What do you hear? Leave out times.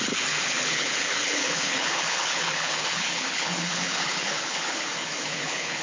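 Model GWR Lord of the Isles locomotive running on the layout's track: a steady whirring hiss from its small electric motor and wheels on the rails.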